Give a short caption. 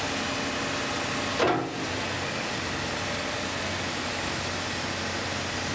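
JCB 3CX backhoe loader's four-cylinder diesel engine running steadily while the backhoe arm is worked through its hydraulics.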